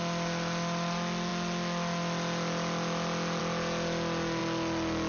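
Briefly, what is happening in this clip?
Air-cooled Volkswagen Type 1 flat-four with twin dual-throat carburettors running loud on an engine dyno.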